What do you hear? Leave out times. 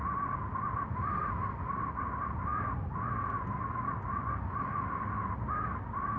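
Wood fire burning in a fireplace, with scattered small crackles over a steady, wavering mid-pitched tone.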